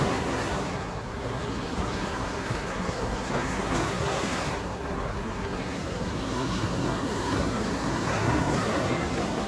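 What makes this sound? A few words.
sea waves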